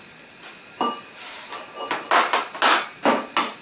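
Kitchen bowls and utensils knocking and clattering on a table: about five short, sharp knocks, most of them bunched in the second half.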